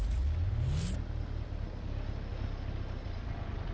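Motorcycle engine running on the bike lying on its side, with a short rise in revs in the first second over a heavy low rumble. Two sharp clicks come in the first second.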